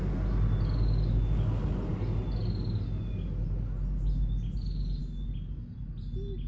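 A bird chirping: a short high trilled call repeated about every second and a half, over a steady low rumble.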